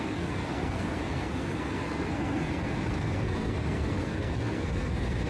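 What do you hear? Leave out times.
Sea surf washing in over a sandy beach, a steady rushing noise.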